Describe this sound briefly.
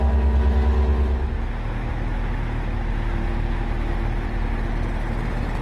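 An engine running steadily at a constant speed.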